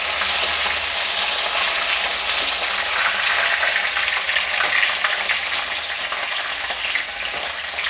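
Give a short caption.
Cut okra sizzling in hot mustard oil in an aluminium kadhai, turned with a metal spatula, with small scattered crackles in the steady sizzle.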